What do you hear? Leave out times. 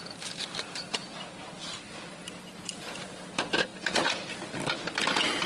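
Hand pop-rivet tool being worked to fix the lock's bottom rivet into the aluminium frame.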